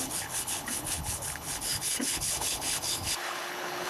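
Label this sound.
scraping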